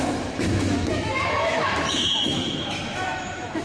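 Rubber dodgeballs bouncing and thudding on a hardwood gym floor, with players shouting in a large echoing hall. A high steady tone starts about two seconds in and lasts about a second.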